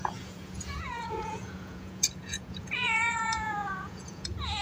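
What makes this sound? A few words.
animal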